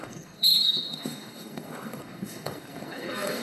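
Referee's whistle: one short, sharp blast about half a second in that rings out in the gym, sounding the start of wrestling from the referee's position. Spectators' voices follow and grow louder near the end as the wrestlers start moving.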